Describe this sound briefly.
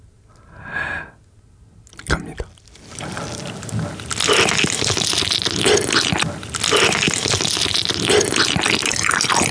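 Close-miked biting and chewing of a glazed roast chicken leg: wet, sticky crackles and smacks of skin and meat being torn and chewed.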